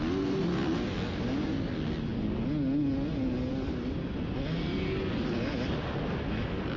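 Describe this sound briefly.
450-class motocross bike's engine running hard at race pace, heard onboard from the rider's camera, its revs rising and falling steadily with throttle and gear changes.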